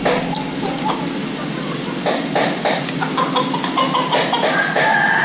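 Mắm nêm, a thick fermented fish sauce, poured from a plastic bottle into a ceramic bowl: irregular small glugs, drips and splashes.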